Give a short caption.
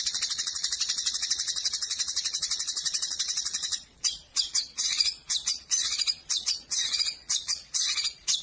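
Long-tailed shrike (cendet) singing.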